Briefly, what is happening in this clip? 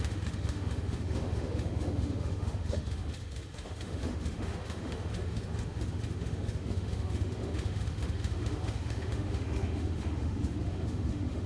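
Ruston diesel shunting locomotive at work on a freight train.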